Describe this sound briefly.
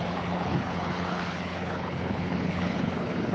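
Military helicopter's rotor and turbine engine running loud and steady, with a low hum under dense noise.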